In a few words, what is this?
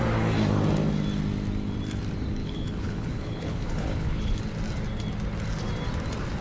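vehicle engine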